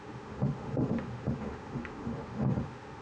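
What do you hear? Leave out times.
Irregular clicks and light knocks from handling the metal case of a Plessey control transponder, with a screwdriver being set into its case screws.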